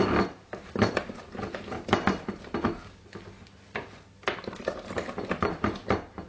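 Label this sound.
wooden spoon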